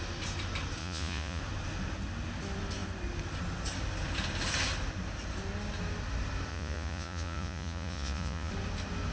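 Steady low rumble and hiss of outdoor background noise, with a short burst of hiss about four and a half seconds in.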